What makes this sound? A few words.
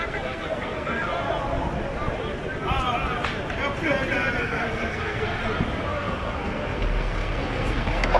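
voices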